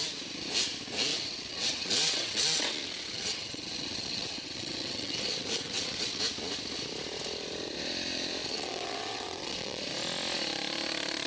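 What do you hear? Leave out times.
Dirt bike engine running while riding a rough trail.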